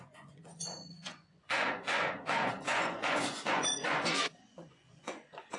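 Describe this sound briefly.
Hammer blows on the steel parts of a grass cutter under repair. A few light knocks and a brief metallic ring come first.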